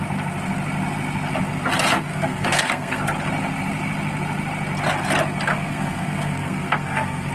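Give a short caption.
JCB backhoe loader's diesel engine running steadily under load while the backhoe digs mud, with several short knocks from the bucket and arm.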